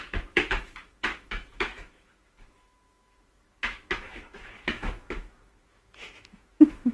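Quick clicks and knocks in three bursts from a small poodle pouncing on and snapping at a dead bumblebee, with a few short low sounds in the last burst.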